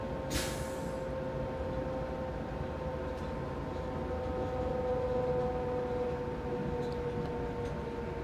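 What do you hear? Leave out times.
Electric commuter train running over the track with a steady rumble, its motor whine falling slowly in pitch as it slows into a station.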